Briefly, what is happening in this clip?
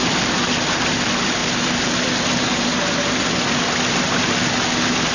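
Steady, loud rushing noise with a constant low hum running through it: the ambient sound of an indoor butterfly conservatory.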